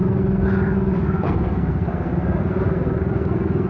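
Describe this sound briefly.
An engine running steadily, a constant even hum.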